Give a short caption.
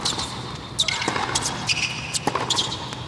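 Tennis rally on a hard court.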